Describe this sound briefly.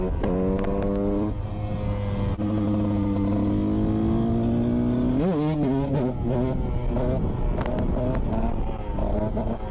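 2018 KTM 125 SX's single-cylinder two-stroke engine, heard from the rider's seat, pulling hard through the gears: the pitch climbs and drops back at each shift, over and over.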